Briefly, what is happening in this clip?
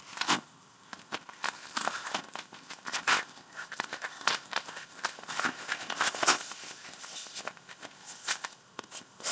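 Clear plastic blister packaging of a toy figure set being torn open and handled.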